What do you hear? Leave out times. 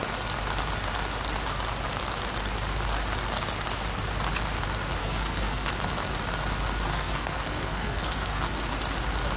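Steady, even hiss spread across the whole range, scattered with many small sharp ticks, over a constant low hum.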